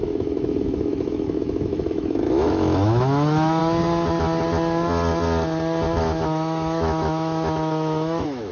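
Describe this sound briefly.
Two-stroke chainsaw running at idle.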